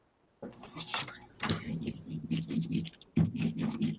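Paper and card pieces being handled on a tabletop, with short rustling, scratchy strokes starting about half a second in.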